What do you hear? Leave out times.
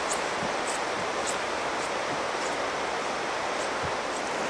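Footsteps through frosty grass and dead bracken.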